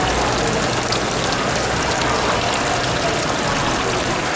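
Outdoor fountain splashing steadily, water jets spraying and falling into a tiled basin.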